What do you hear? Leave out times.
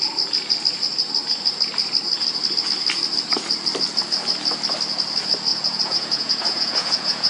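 Insect chorus trilling steadily at a high pitch, a fast even pulsing, with a few faint clicks.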